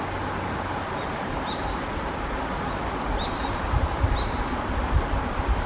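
Outdoor ambience with a steady hiss and low gusts of wind on the microphone, mostly in the second half. Three short, faint, high chirps from a small bird come about two, three and a half and four and a half seconds in.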